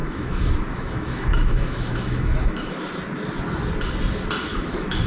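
Felt-tip marker rubbing on a whiteboard in short repeated strokes, about three a second, as a square-wave line is drawn.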